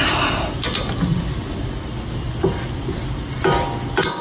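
Sharp metallic clicks and clinks with a short ringing tail from a long-handled socket wrench on the rear wheel hub bolt, which is being tightened to torque and then an angle turn. Most of the clicks come in the last second and a half.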